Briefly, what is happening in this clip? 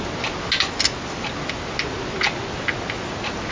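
Small, irregular clicks and taps of tiny screws being handled and set by hand into the graphite side plate of a Newell C229-5 fishing reel.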